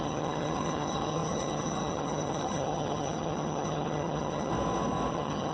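EMD GP-series (geep) diesel locomotives idling together: a steady engine rumble with a thin, steady high whine running over it.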